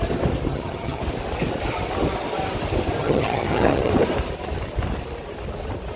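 Hurricane Dorian's hurricane-force wind with driven rain, a low rushing noise that swells and eases in gusts, the wind striking the microphone. This is the storm's back side after the eye, when the wind has picked up again.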